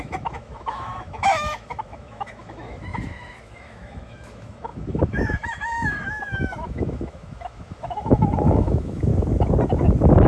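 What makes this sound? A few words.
rooster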